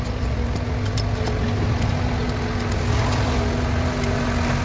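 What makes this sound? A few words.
motor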